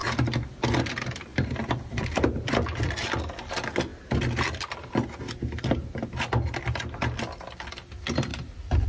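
A hand scraper chipping and prying dry-ice-frozen sound-deadening mat off a car's sheet-metal floor pan: rapid, irregular cracking and scraping as the brittle frozen deadening breaks free.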